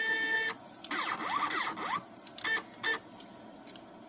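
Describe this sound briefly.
Stepper motors of a CNC-converted X2 mini mill whining in short spells as the table is jogged along its axes. The pitch is steady while a move runs and sweeps up and down between moves.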